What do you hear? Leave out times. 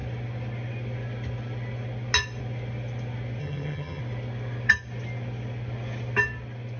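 Metal spoon clinking against a glass mixing bowl while stirring seafood boil.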